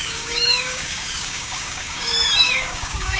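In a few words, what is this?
kitten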